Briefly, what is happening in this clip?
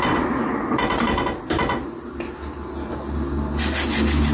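Pastry brush rubbing oil over a chapati in a hot frying pan.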